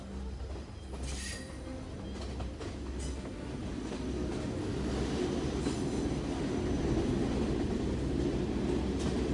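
Passenger train running along the line, its wheels and carriage noise heard from on board and growing louder, with a brief high-pitched screech about a second in.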